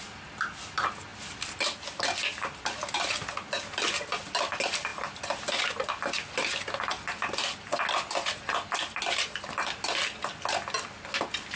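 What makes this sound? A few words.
spoon and bowl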